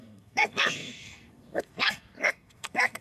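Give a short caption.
Schnauzer puppies barking.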